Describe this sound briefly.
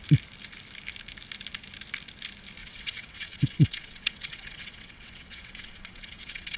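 Underwater ambience on a rocky sea bottom: a steady fine crackling and hiss.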